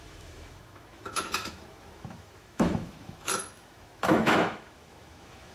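Sharp clacks and knocks of metal tools and parts being handled against the chainsaw, in four short clusters from about one to four and a half seconds in, the last the loudest.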